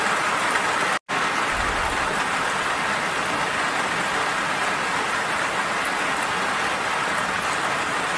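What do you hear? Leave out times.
Steady rain falling and pattering on surfaces, an even hiss.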